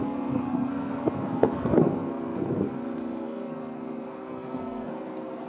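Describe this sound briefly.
Federal Signal 3T22 three-tone electromechanical siren sounding its chord, slowly falling in pitch and getting quieter.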